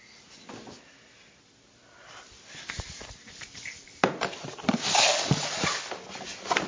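Handling noise from a phone being swung about: a run of knocks, thumps and rustling, quiet at first, densest and loudest about halfway through, then tailing off.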